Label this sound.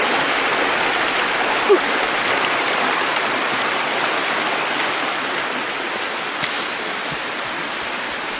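stream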